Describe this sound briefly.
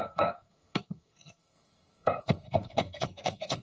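Knife finely chopping garlic on a cutting board.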